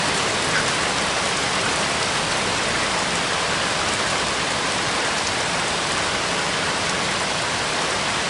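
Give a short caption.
Steady rain falling: an even hiss with scattered faint ticks of single drops.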